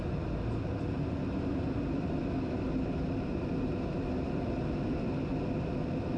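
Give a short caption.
Light aircraft's engine and propeller running steadily in level flight, heard from inside the cockpit as an even noise with a faint steady hum.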